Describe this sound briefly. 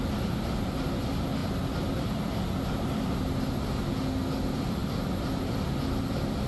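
Container ship's engine room at sea: the main diesel engine and surrounding machinery running, a loud steady drone with a low hum. Its tone changes abruptly a few times.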